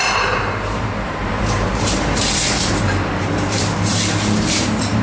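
Onion being peeled with a knife over a plate: a sharp knock just at the start, then faint dry crackles and scrapes of the papery skin coming away.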